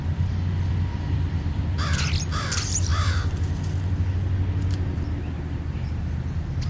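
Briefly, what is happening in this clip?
American crows cawing in several quick bouts of about four to six caws each, with a steady low rumble underneath.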